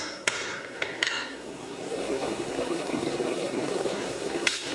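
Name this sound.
hammer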